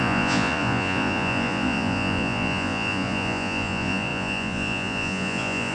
Sound effects > Animals
Cicadas outside my room
This is a recording made on a Samsung Galaxy of the sound of cicadas and street sounds from my room in West Africa at night. There are other sounds like passing cars and a water pump whirring.
africa, cicadas, field-recording, insects, nature, night, night-sounds, Street-sounds, summer, tropical, water-pump, West-Africa